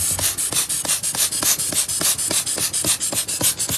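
Quick scratchy strokes of a hand tool dabbing and rubbing wet alcohol ink on coated ceramic paper, several a second and irregular.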